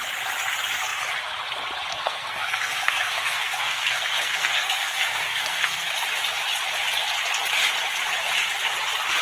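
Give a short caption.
Water running down a corrugated cellulose evaporative cooling pad, a steady trickling rush, as the pad's water flow is tested.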